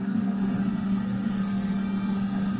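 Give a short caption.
Simulated engine and runway noise in an Airbus A320 flight-simulator cockpit during the takeoff roll at takeoff thrust: a steady drone with a low hum.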